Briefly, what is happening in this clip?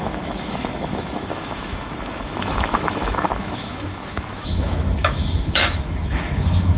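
Chicken soup bubbling at a rolling boil in a pot, faint.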